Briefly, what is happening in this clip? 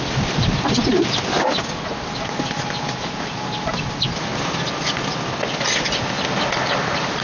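A chicken clucking a few times.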